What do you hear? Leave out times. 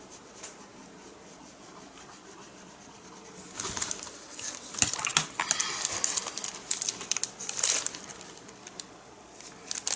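Crinkling handling noise in two bursts.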